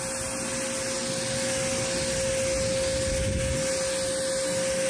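Pressure washer spraying water through the 15-degree setting of a 5-in-1 quick-connect nozzle against a car wheel and tyre: a steady hiss of spray with a steady tone underneath.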